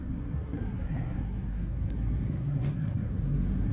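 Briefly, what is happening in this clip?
Steady low hum and rumble of background machinery or traffic, with a couple of faint clicks.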